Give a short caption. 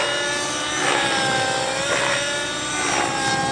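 Align T-Rex 600 Nitro RC helicopter in flight: its nitro glow engine and rotors give a loud whine whose pitch keeps rising and falling with the manoeuvres.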